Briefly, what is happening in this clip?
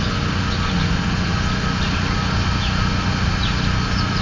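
Small birds chirping in short calls over a steady low hum.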